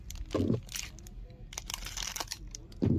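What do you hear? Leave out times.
Clear plastic wrapper of a trading-card pack crinkling and tearing as hands work it open.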